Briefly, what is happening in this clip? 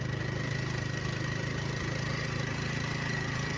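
Motorcycle engine running steadily at low speed with three riders aboard: an even low drone with a faint high whine.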